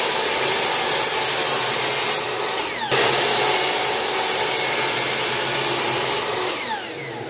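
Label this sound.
miter saw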